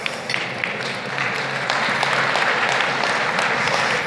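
Audience applauding: a few scattered claps at first, then more hands join and it spreads into steady applause about one and a half seconds in.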